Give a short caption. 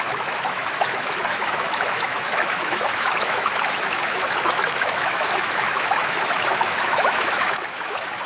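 Steady splashing of water pouring from a sheet-waterfall spillway into a koi pond.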